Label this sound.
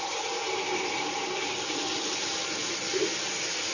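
water valve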